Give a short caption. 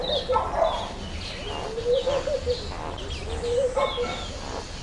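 Birds calling in a garden tree.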